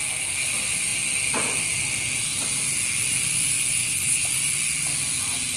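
ARC MT010 carbon rear hub freewheeling as the rear wheel spins, its freehub giving a steady, even high-pitched buzz. A single sharp click about one and a half seconds in.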